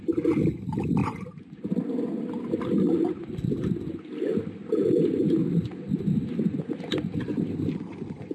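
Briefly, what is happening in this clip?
Muffled underwater sound of water moving around a submerged camera, swelling and falling irregularly, with almost nothing above a dull low rumble.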